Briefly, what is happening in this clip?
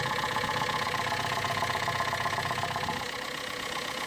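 Kia Ceed's 1.6 CRDi D4FB four-cylinder turbodiesel running.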